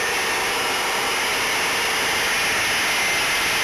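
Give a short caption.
Old metal lathe running under power on its 2 hp Brook electric motor and V-belt drive, with a loud, steady mechanical running noise from motor, belts and gearing.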